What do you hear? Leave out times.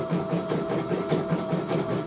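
CNY E900 computerized embroidery machine stitching.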